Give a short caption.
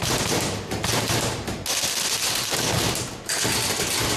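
Several manual typewriters typed together as an ensemble: a dense, rapid clatter of keys and typebars.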